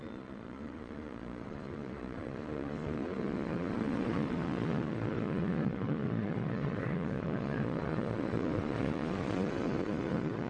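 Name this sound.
light-rail train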